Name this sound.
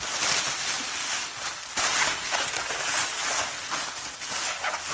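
survival blanket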